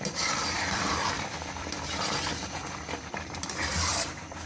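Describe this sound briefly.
Metal spatula stirring and scraping thick, fully cooked carrot-and-rice pudding (gajrela) around a wok on the gas flame. Irregular scrapes, with small clicks of metal against the pan.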